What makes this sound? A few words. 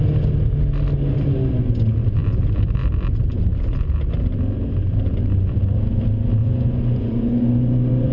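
car engine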